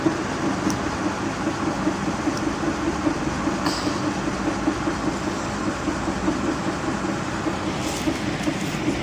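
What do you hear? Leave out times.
A steady low mechanical hum with a fast, even flutter, with a few faint clicks and knocks over it.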